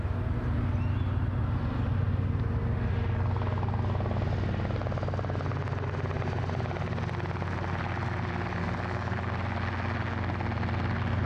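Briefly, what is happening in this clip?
Robinson R22 helicopter flying in low and coming in close: the two-blade main rotor beating and the Lycoming four-cylinder piston engine running steadily, growing a little louder as it nears.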